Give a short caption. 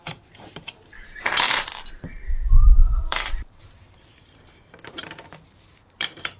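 Spanner and pliers clinking and knocking on the rusty axle nuts and steel parts of a vintage child's bicycle as it is dismantled, with metal parts set down on a wooden bench, in scattered sharp knocks.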